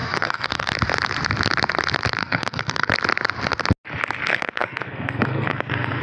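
Heavy rain falling, a dense crackle of drops striking close by. About two-thirds through, the sound cuts out for a moment; when it returns, the rain goes on and a low steady hum joins it.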